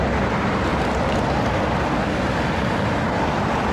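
Steady outdoor background noise: an even low rumble with a hiss above it, with no distinct event.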